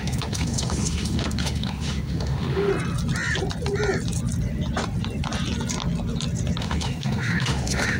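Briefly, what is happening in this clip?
Rabbits crunching dry feed pellets: many small crisp clicks of chewing and biting. Short runs of bird calls come in now and then over a steady low background hum.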